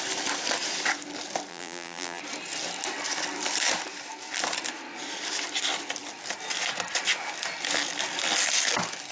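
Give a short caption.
Yellow padded mailer envelope being handled and opened.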